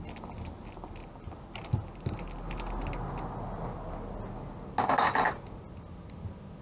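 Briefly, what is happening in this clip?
A spark plug is unscrewed from a scooter engine's cylinder head with a plug wrench, making small scattered metallic clicks, scrapes and ticks of the tool.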